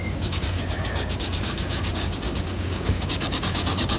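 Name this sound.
marker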